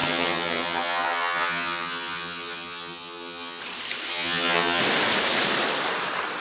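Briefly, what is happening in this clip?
Choppy sea surf washing up over a sandy beach.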